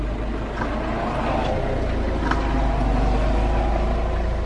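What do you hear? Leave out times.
A car engine running as the car manoeuvres out of a carport.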